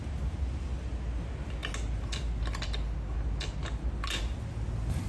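Hand-worked lid clamp and fittings of an Afghan kazan pressure cooker clicking: an irregular run of about eight sharp clicks between about one and a half and four seconds in, the last the loudest, over a low steady rumble.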